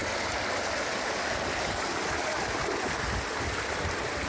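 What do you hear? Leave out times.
Steady rush of water pouring over rocks in a stream cascade and waterfall.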